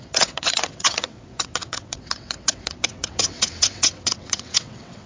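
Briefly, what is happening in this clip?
Plastic utensils stabbing and scraping at dirt: a run of short, sharp scrapes and clicks.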